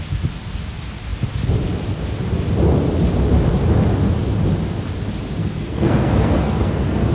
A very short recording of a thunderstorm in Goa, India. Unfortunately not long enough but may come in handy for someone looking for a short thunderstorm sound with rain and rumble.
ambience, ambient, cyclone, field-recording, Goa, India, lightning, nature, rain, raining, rainstorm, rumble, storm, thunder, thunder-storm, thunderstorm, typhoon, weather, wind